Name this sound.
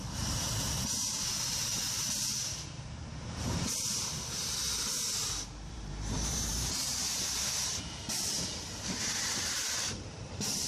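steam locomotive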